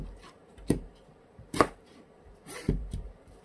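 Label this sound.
knife chopping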